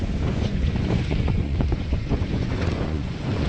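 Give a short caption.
Wind buffeting a GoPro's microphone as a mountain bike rolls fast down a dirt singletrack, with tyre rumble and scattered clicks and rattles from the bike.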